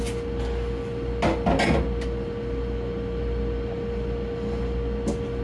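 Glass quart jars knocking and clinking a few times, about one to one and a half seconds in, as they are set into a refrigerator, with a couple of faint ticks later. A steady hum with a single clear tone runs underneath.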